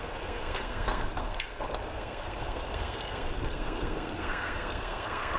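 Gas canister torch burner running with a steady rushing roar as its flame plays on charcoal, with a few sharp clicks about half a second in.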